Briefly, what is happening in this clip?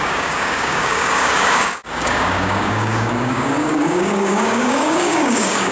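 Sports car engines.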